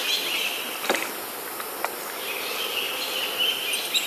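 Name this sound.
insects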